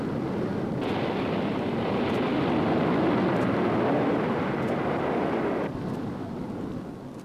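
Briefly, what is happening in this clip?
Steady rushing noise of jet aircraft in flight.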